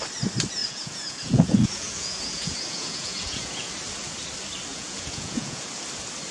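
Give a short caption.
Outdoor ambience: a steady high hiss.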